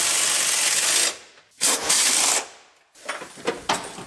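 Pneumatic impact wrench hammering a rear seat belt anchor bolt tight, in two bursts: a long one of about a second and a half, then a shorter one about two seconds in. A few light clicks follow near the end.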